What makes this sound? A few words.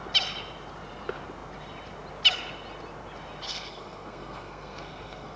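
animal call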